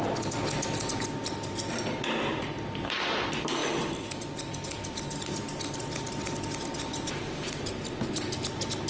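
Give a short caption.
Steel grooming scissors snipping through a ragdoll cat's long fur in quick light cuts.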